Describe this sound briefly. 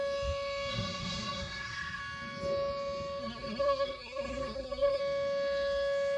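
A Whelen Vortex R4 outdoor warning siren sounds a steady, unwavering full-alert tone, the tornado warning signal.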